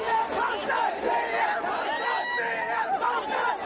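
A large crowd shouting together, many voices overlapping loudly.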